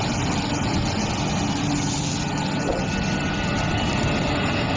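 Caterpillar 320D hydraulic excavator's diesel engine running steadily as the machine digs, with one sharp knock about three seconds in.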